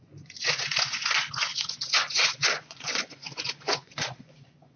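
Hockey trading cards being handled and slid through the hands: a run of short, dry rustling and scraping strokes that stops a little after four seconds in.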